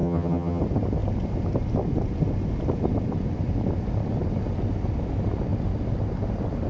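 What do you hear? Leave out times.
Car rolling slowly over a coarse surface of loose stone chippings: a steady rumble of tyre and road noise.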